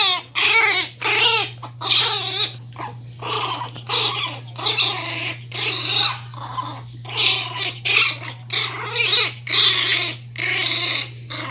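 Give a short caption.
Angry miniature pinscher puppy growling and yapping in quick, repeated outbursts with short pauses between them, over a steady low hum.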